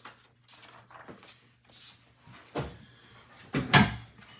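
A couple of dull knocks about a second apart, the second the louder, from things being handled and set down on a tabletop.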